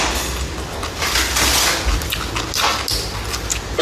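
Clear plastic snack bag rustling and crinkling as it is handled, with a few light sharp clicks around the middle.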